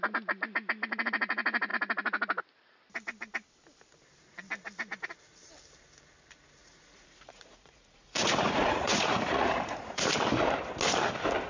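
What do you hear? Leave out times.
A duck call blown in runs of fast, rapid quacking.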